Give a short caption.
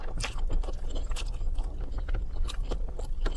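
Close-up mouth sounds of a person chewing a bite of breaded vegan chicken in gravy: wet smacks and clicks throughout, with fork clicks against a plastic takeout tray.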